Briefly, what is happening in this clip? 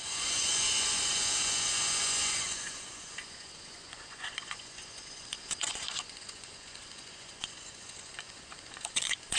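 Tree-climbing gear and branches handled aloft.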